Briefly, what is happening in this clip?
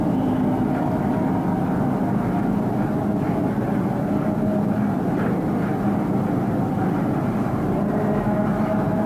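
Steady low background rumble with faint, shifting tones running under it and no distinct knocks or taps.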